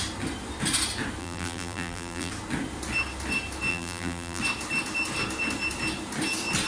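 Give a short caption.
Motorized treadmill running, its motor humming steadily under the rhythmic thud of footfalls on the moving belt.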